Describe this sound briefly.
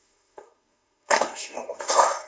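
A serving utensil scraping and clinking against a pot and plate as noodles are dished out, in several short bursts with quiet pauses between.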